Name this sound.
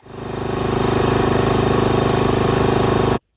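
gasoline engine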